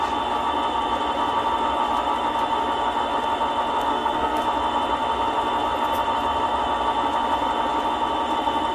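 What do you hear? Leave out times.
Small lathe motor running steadily, spinning a ring on a mandrel, with a steady whine while a thin sanding strip is held against the ring.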